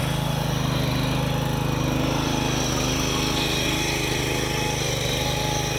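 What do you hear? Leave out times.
Power weeder's small engine running steadily under load as it drags a ridger through the soil, cutting a furrow.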